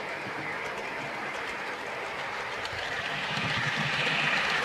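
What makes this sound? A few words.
model train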